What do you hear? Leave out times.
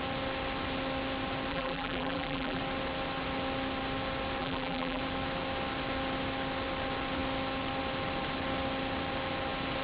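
Steady hiss with a constant electrical hum and a stack of unwavering whine tones, unchanging throughout: the static of an analog FPV video link's audio channel.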